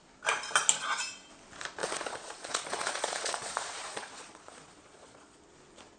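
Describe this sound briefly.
Dry steel-cut oats rattling out of a bag into a metal measuring cup, with the bag crinkling and a few clinks of the cup.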